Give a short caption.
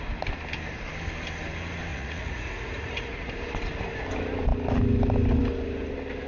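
Toyota Land Cruiser driving on a rough dirt track.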